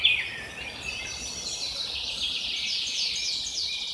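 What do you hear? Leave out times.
Birds singing.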